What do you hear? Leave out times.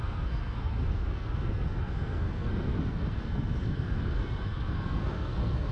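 Car driving through city traffic: steady road noise with a heavy low rumble.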